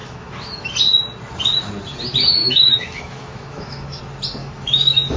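Newly hatched Spanish Timbrado canary chick cheeping: short, high chirps in quick clusters, with a quieter gap in the middle.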